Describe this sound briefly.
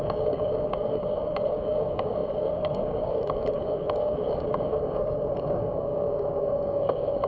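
Riding noise of a bicycle on asphalt: a steady hum of tyres and wind.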